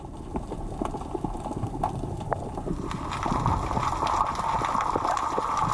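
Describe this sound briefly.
Underwater sound of small rocks rolling and clicking across the sea floor as the current and tide move them.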